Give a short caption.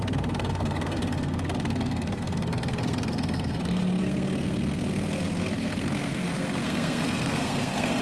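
Diesel engine of an ASCOD Ulan tracked infantry fighting vehicle running loudly and steadily.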